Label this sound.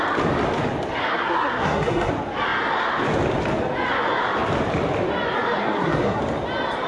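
crowd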